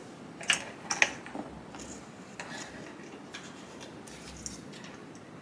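Plastic clicks and scratching as a wiring harness is handled and pressed into place in a coffee machine's plastic chassis. Two sharp clicks come about half a second in, then lighter ticks and scratchy rustling.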